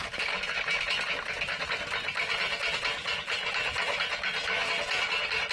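Glowing charcoal being poured and raked into place: a dense, steady clatter and scrape of hot coals that stops abruptly at the end.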